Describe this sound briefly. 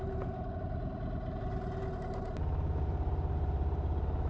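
Boat outboard motor.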